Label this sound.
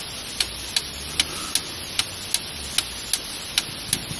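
clock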